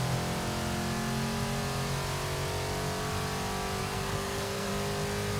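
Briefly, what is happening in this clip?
427 cubic-inch small-block Chevrolet stroker V8 running at high rpm under load on an engine dyno during a power pull.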